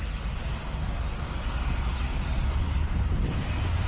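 Steady low vehicle rumble outdoors, with no distinct events standing out.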